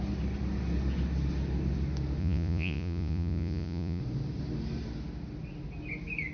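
Low rumble of a motor vehicle that eases off about halfway through, with brief bird chirps, once near the middle and again near the end.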